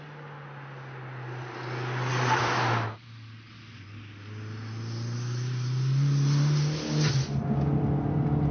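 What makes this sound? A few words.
car exhaust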